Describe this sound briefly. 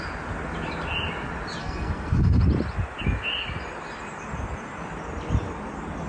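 Outdoor ambience: small birds chirping briefly now and then over a steady low background rumble.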